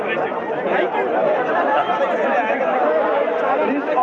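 A dense crowd of many people talking over one another at once, an indistinct, steady babble of voices with no single speaker clear.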